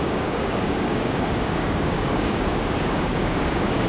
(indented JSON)
{
  "title": "港仔, 海墘路 Manzhou Township - Behind the seawall",
  "date": "2018-04-02 14:24:00",
  "description": "Behind the seawall, Bird call, Sound of the waves, Wind noise\nZoom H2n MS+XY",
  "latitude": "22.13",
  "longitude": "120.89",
  "altitude": "6",
  "timezone": "Asia/Taipei"
}